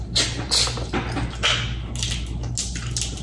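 A dog giving several short, separate barks, about four over a few seconds.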